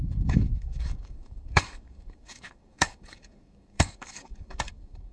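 Clamshell posthole digger's steel blades being driven into hard, crusted clay soil: three sharp chopping strikes about a second apart, with lighter clicks of the blades and handles between them. The top layer of soil is dry and hard after only a light rain.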